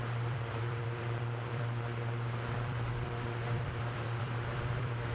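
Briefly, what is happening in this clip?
Steady hum of a drone's spinning propellers, with a low drone and several higher tones held at a constant pitch, mixed with the noise of wind.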